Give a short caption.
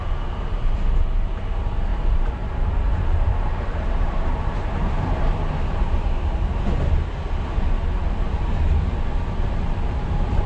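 Škoda 03T Anitra low-floor tram running along the track: a steady low rumble of wheels on rails with faint whining tones over it.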